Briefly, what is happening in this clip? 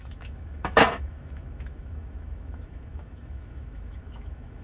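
Plastic vacuum-pack bags crinkling and rustling as they are cut open and handled, with small clicks and taps of food going into a grill pan, over a steady low rumble.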